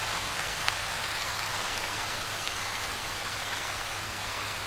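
Steady even hiss with a faint low hum underneath and a few scattered faint ticks; no speech.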